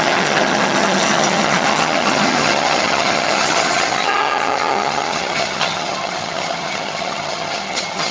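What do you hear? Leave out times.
Argo Bromo Anggrek express passenger train running through at speed: a loud, steady rush of wheels and carriages on the rails that fades as the last car passes and draws away.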